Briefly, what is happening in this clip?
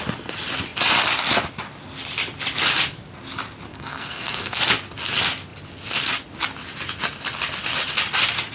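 Thin pages of a Bible being leafed through by hand.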